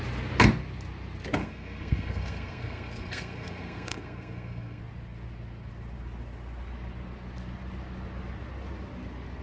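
A few sharp knocks and bumps inside a car cabin, the loudest about half a second in, over a steady low hum.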